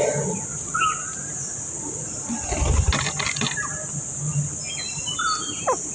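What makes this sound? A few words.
parakeet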